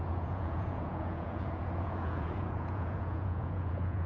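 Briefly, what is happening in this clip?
Motor vehicle engine running with a steady low drone, under a wash of road traffic.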